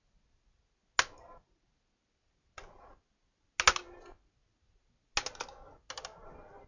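Plastic snap clips of an Asus laptop's case popping loose as the case is pried apart: a series of sharp plastic snaps at irregular intervals, each with a brief ring, coming closer together near the end.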